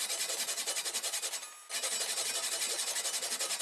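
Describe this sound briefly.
Hand sawing into hardwood with a Japanese pull saw, cutting a kerf along a crack: stretches of steady rasping strokes, runs of quick short strokes, and quieter scraping and handling of the wood between cuts.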